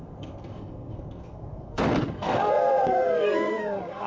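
A shotgun fires a single shot at a clay target about halfway through. Voices exclaim and laugh right after it.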